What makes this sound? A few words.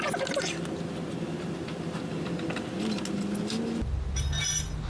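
hand tools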